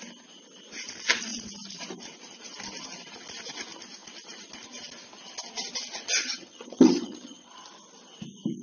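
Fingers working a cornflour-and-water mixture in a glass bowl: a run of rapid, scratchy crackling and squelching, one sharp knock against the bowl about two-thirds of the way through, then a quick series of soft squelches near the end.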